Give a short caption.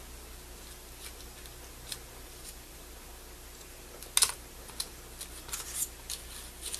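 Light clicks and taps from handling a hot glue gun and pressing paper flower petals together on a cutting mat.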